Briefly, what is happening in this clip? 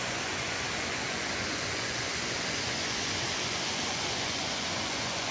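Spring-fed waterfall, groundwater gushing out across a wide mossy rock face in many cascades and running over boulders below, rushing steadily.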